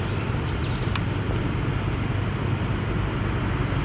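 Steady, faint outdoor background rumble, mostly low in pitch, with faint high chirps in the first second.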